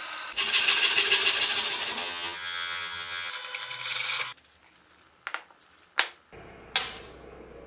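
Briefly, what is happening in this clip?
Bench drill press motor spinning up and running steadily.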